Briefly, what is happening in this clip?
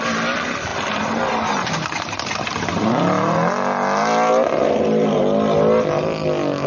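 Rally car engine revving hard on a slalom course, its pitch rising and falling with throttle and gear changes; it grows louder.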